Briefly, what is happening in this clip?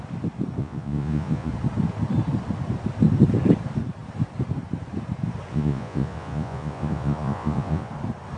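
Wind buffeting the microphone outdoors: a low, irregular, gusting rumble that rises and falls in loudness.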